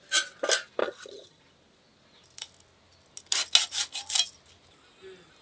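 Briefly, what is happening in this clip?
Dry fish being cut against the curved blade of an aruvamanai, a traditional fixed floor blade.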